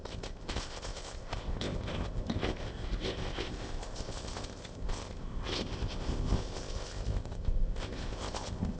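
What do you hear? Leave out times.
Wood campfire crackling, many sharp irregular pops over a steady hiss of burning.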